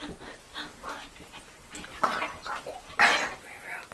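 Stifled, breathy laughter and breathing close to the camera microphone, in short puffs, the loudest a little after three seconds in.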